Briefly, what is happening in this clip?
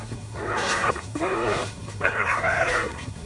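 Newborn Labrador Retriever puppies whimpering while nursing.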